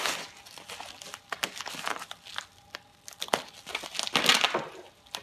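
Bubble wrap crinkling and rustling in irregular bursts as it is handled and pulled off a boxed network switch, with scattered small clicks.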